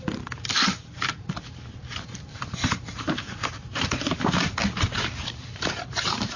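Cardboard motherboard retail box being handled and opened: rustling and scraping with irregular sharp clicks and snaps, the loudest about half a second in.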